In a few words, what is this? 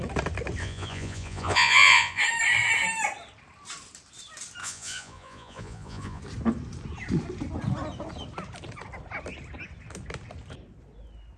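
chickens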